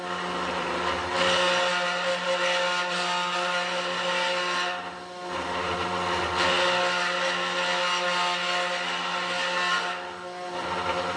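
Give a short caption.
The small spindle motor of a 3018 Pro Max desktop CNC router runs steadily while a 30-degree V-bit cuts a relief into beech wood, line by line, under the whine of its stepper motors.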